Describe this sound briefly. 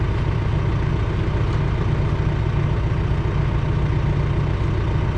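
Engine idling steadily, with a few sharp metallic clanks.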